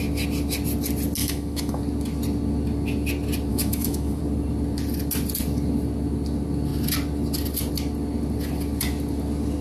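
Kitchen knife paring the skin off a wedge of pumpkin held in the hand: faint, scattered scraping cuts, a few seconds apart, over a steady low hum.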